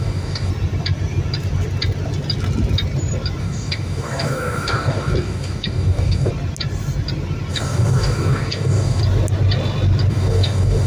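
Semi truck's turn-signal flasher clicking steadily, about two clicks a second, heard inside the cab over the steady low hum of the diesel engine as the truck turns.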